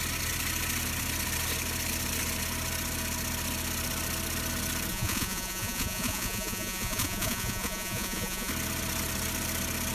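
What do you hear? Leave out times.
Avant 760i compact loader's diesel engine running steadily at an unchanging speed, with a constant hiss over it.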